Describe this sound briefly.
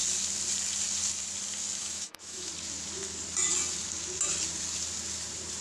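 Chopped amla (Indian gooseberry) sizzling in hot sesame oil in a kadai while a metal ladle stirs it.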